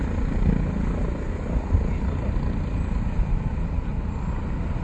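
Helicopter on the ground with its rotor turning: steady turbine and rotor noise.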